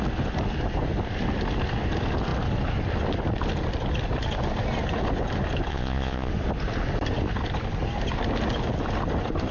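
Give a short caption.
Wind rushing over the microphone as a YT Decoy mountain bike descends a dirt trail at speed, with tyre noise and frequent sharp clatters and knocks as the bike rattles over rocks and roots.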